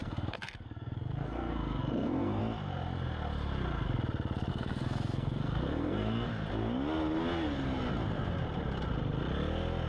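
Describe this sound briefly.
KTM 250 EXC-F enduro bike's 250 cc four-stroke single with an Akrapovič exhaust, revving hard and easing off again and again, its pitch rising and falling with each burst of throttle. Knocks and clatter from the bike over rough ground.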